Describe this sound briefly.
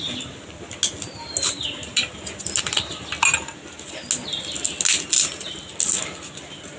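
Dry crackling and light clicks of garlic skins being peeled by hand and scraped with a small knife, with a few sharper clicks.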